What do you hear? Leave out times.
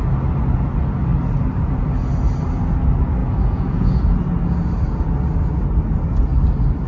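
2012 Honda Civic driving, heard from inside the cabin: a steady low rumble of engine and road noise.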